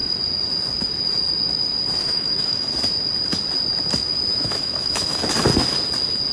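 Steady high-pitched insect drone, with soft crackles of red junglefowl stepping and scratching in dry bamboo leaf litter, and a louder rustle about five and a half seconds in.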